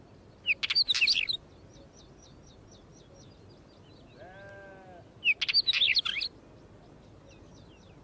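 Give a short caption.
Northern wheatear singing.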